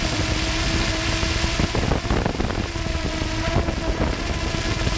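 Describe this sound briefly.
Quadcopter drone's electric motors and propellers whining steadily as it descends, with wind buffeting the microphone in irregular gusts.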